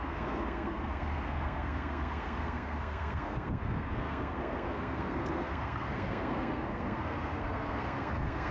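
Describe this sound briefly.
Jet engines of taxiing twin-engine airliners, a Boeing 737-800 and an Airbus A320-family jet, running at taxi power as a steady rumble and rush, with gusty wind on the microphone.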